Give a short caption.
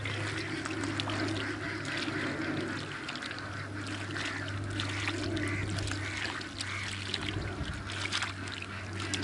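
Ducks quacking now and then over the wet squelches and splashes of hands digging into pond mud, with a steady low hum underneath.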